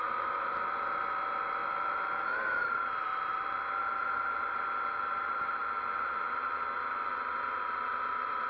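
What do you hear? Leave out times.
XK X380 quadcopter's motors and propellers whining steadily while it hovers.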